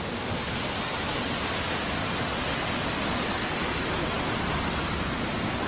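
Steady rush of a waterfall pouring into a rock pool.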